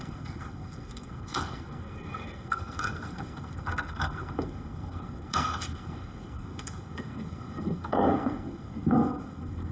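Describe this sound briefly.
Wire cutters snipping off excess leads.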